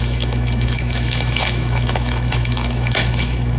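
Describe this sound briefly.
Plastic packaging of a diamond painting kit crinkling as it is handled and pulled at, hard to get open.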